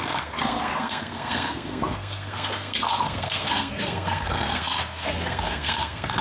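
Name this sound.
dog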